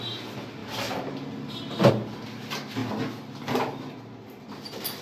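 Cardboard packaging being handled and opened by hand: a white carton slid out of its outer box and its flaps pulled open, with a string of short scrapes and knocks, the loudest about two seconds in.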